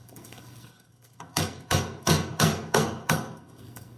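Mallet tapping the handle of a crescent wrench six times, about three strikes a second, each with a short ring, starting about one and a half seconds in. The taps are meant to break loose a tight plug and stuffing box on a valve bonnet.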